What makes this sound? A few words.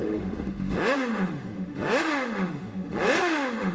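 motorcycle exhaust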